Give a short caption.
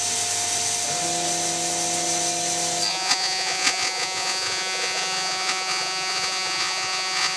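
CNC-converted X2 mini mill running a program: the spindle motor runs steadily under a layered whine from the axis drive motors. The pitch shifts and glides as the table moves between cuts.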